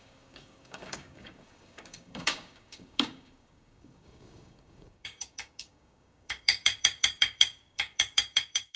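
Small engraver's hammer tapping a steel chisel into a kitchen knife blade: a few light taps, then two quick runs of sharp, ringing metal-on-metal taps, about nine a second, in the second half. Earlier, two dull knocks.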